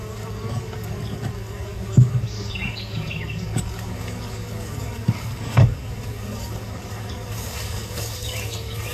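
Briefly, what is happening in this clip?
Honeybees buzzing steadily around an open Layens hive, a low hum with several tones in it. Sharp wooden clicks and knocks come now and then.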